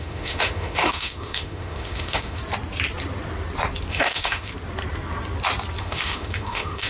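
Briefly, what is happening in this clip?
Plastic memory-card packaging crinkling and crackling in the hands as the card is worked free, in irregular crackles and sharp clicks.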